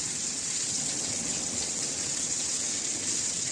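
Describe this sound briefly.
Thunderstorm: steady rain hiss throughout.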